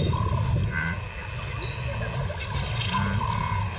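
Bush ambience: short, repeated bird calls over a steady low rumble, with a thin, high steady whine.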